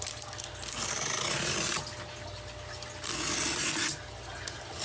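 Packing tape on a cardboard box being slit and torn open with a pointed tool: two scratchy tearing strokes, each about a second long, with light ticks and scrapes between them.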